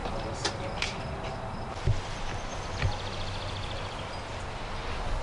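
Outdoor ambience: a steady low rumble of wind on the microphone, with a few faint clicks, a couple of dull knocks near the middle and a brief faint high trill about halfway through.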